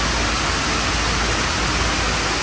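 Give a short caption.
Steady rush of the Dubai Mall's indoor waterfall, water falling down a wall several storeys high.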